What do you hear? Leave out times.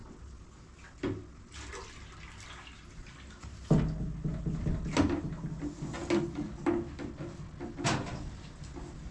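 Water poured from a green plastic container into a plastic jug.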